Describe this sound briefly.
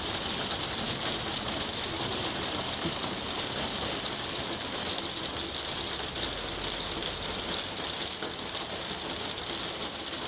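Heavy rain falling steadily on leaves, pots and paving.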